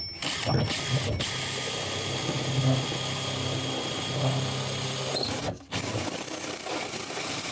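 Cordless DeWalt drill turning a hole saw, cutting a hole through the boat's aluminum side wall. It starts with a few short bursts, then runs steadily under load, stops briefly about five and a half seconds in, and resumes cutting.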